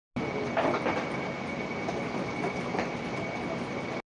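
Steady background hiss with a constant thin high whine, broken by a few sharp knocks about a second in and another near the end. The sound cuts out completely for a moment at the very start.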